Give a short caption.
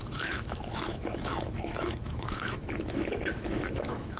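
Biting into and chewing a macaron, with a dense run of crisp crunches and wet chewing sounds.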